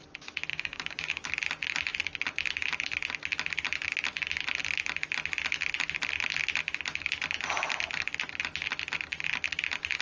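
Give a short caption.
Typing on a Capsule custom mechanical keyboard with Irene linear switches, an FR4 plate and ABS keycaps, built with mid foam but no bottom or PE foam.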